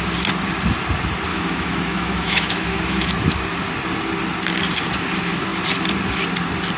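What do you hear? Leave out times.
Pages of a small hardcover picture book being turned and handled.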